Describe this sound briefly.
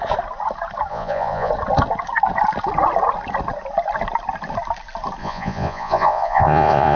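Water gurgling and rushing around a submerged camera as a snorkeler moves along a riverbed, with dull knocks, heard as through an underwater housing.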